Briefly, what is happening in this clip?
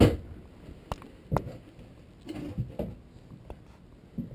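Scattered knocks, taps and soft thumps from handling a cardboard box of steel bolts and moving about on foot.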